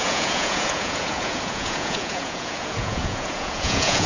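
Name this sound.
ocean waves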